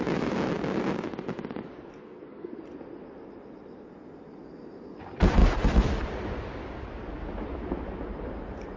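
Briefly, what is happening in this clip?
Large 30 cm (No. 10) aerial firework shells, fired six at a time, bursting with heavy booms.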